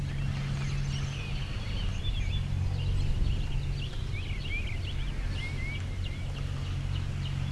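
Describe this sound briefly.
Songbirds chirping over a steady low hum.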